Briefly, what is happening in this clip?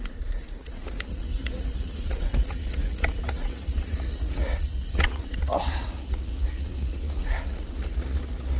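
A mountain bike riding fast down a dirt forest singletrack, heard through an action camera's microphone: a heavy rumble of rushing air and tyre noise, with the bike rattling and knocking over roots and bumps.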